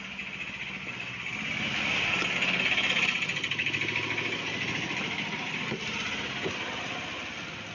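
A small engine running close by, its sound swelling about one and a half seconds in and slowly fading, with a few light clicks near the end.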